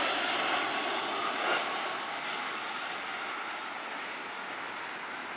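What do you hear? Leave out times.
Boeing 757 jet engines on landing approach: a loud roar with several high whining tones that slide slightly lower as the aircraft passes.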